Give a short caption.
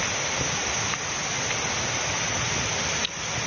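Steady rushing of a river, an even hiss of running water with a high steady band on top.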